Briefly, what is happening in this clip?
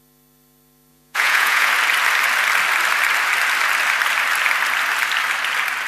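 Large conference audience applauding.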